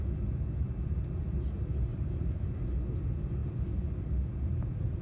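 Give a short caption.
Steady low roar in the cabin of a Boeing 787-9 Dreamliner on final approach: engine and airflow noise heard from a seat over the wing, with the flaps extended.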